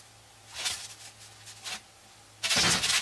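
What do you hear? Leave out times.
Handling noises inside the van.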